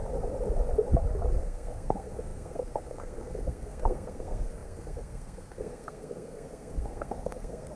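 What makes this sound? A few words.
underwater ambience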